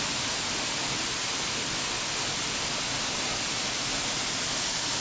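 A tall waterfall plunging down a cliff into a rock pool: a steady, even rush of falling water.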